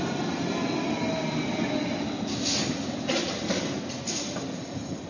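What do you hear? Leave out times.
Electric trolleybus pulling in, its traction motor whine falling steadily in pitch as it slows.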